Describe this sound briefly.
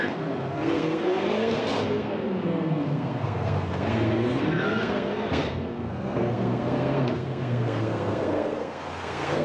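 BMW M6 convertible's twin-turbo V8 revving and accelerating hard through a concrete tunnel, its pitch climbing and dropping several times, with the exhaust echoing off the walls.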